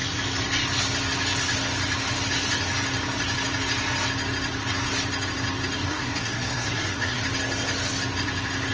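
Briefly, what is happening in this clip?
Power sander motor starting up and running steadily.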